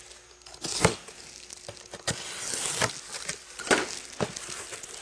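Cardboard box being slit open along its packing tape and its flaps pulled back: a run of short scratchy tearing and crinkling sounds, half a dozen sharp scrapes over a few seconds.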